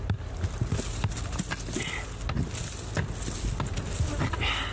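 A hoe chopping into a hard, dry termite mound: repeated sharp strikes, about two a second, as clods of baked earth break away. The first strike, under half a second in, is the loudest.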